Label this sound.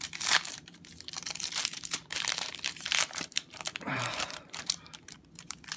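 card pack wrapper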